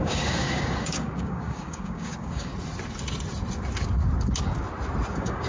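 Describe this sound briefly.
Small clicks and handling noise from gloved hands working on hose connections in a truck's engine bay, over a low steady background rumble.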